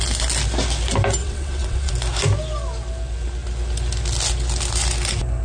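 Cleaver cutting through the crisp, crackling skin of deep-fried pork belly on a wooden board: several sharp crunches and knocks of the blade, the loudest about half a second in.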